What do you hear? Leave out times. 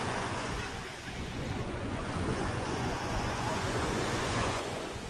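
Surf breaking on a sandy beach.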